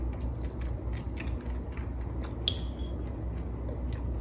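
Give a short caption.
Light clicks and taps of wooden chopsticks against a small ceramic plate and a glass as a soft gummy candy piece is set down.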